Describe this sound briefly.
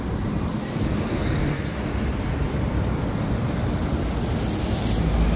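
City street traffic: vehicle engines and tyres running by in a steady wash of noise.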